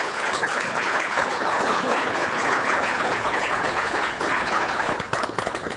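Crowd applauding: dense, steady clapping that thins to more scattered claps near the end.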